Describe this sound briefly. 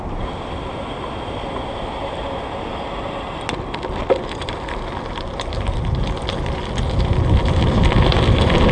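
Bicycle riding along a dirt path.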